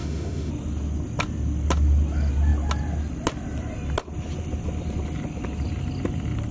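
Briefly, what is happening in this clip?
Steel cleaver chopping on a wooden chopping block.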